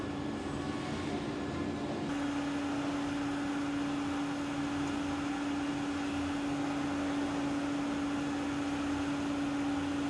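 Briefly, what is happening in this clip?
Steady hum and whine of electric motor-driven workshop machinery.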